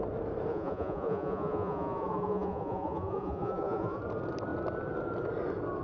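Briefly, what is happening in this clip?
An emergency-vehicle siren wailing.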